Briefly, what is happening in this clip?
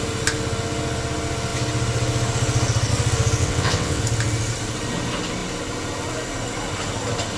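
Tracked hydraulic excavator running and working its arm, with a steady mechanical whine.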